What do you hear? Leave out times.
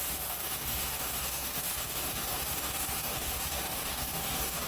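Engine-driven sawmill running steadily, its engine and saw drive droning throughout, with a high hiss from the saw as wattle-wood planks are fed through.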